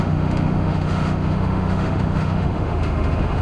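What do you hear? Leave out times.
Side-by-side off-road vehicle's engine running as it drives along a bumpy dirt trail, its pitch rising and falling with the throttle, over a steady clatter of knocks and rattles from the rough track.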